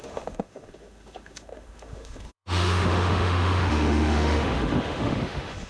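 Light clicks and knocks, then after a sudden cut a small boat motor runs loudly with a steady hum that drops in pitch about a second later, over water and wind noise, before easing off near the end.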